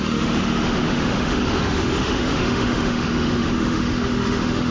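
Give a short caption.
Briggs & Stratton single-cylinder four-stroke kart engine running under racing load, its pitch rising and falling gently with speed.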